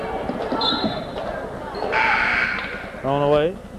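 A basketball bouncing on a gym's hardwood floor among the voices of players and spectators during a game, with a short high squeak about a second in and a loud shout that rises in pitch near the end.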